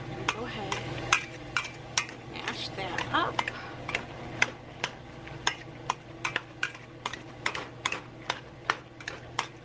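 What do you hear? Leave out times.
Wire potato masher mashing boiled broccoli and cauliflower with butter in a stainless steel pot.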